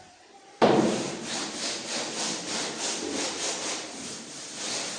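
Cloth duster being rubbed hard across a chalk blackboard, wiping it clean in quick back-and-forth strokes, about three a second. It starts abruptly with a loud first stroke about a second in.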